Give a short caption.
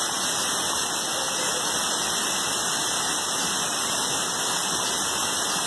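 Steady rushing of a waterfall and its stream, an even hiss of falling water with no breaks.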